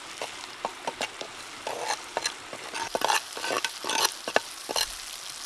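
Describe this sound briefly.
Chilies frying in hot oil in a clay pot.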